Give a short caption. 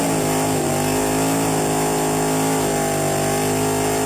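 Burnout car's engine held at high, steady revs during a burnout, the pitch wavering slightly and dipping briefly now and then.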